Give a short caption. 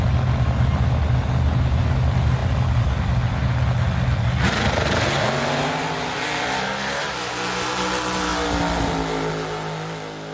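A drag racing car's engine runs loud and steady at low revs.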